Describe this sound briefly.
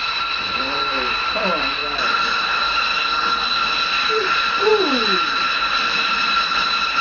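B-2 Spirit's General Electric F118 turbofan engines running on the ground: a steady high-pitched jet whine with several fixed tones.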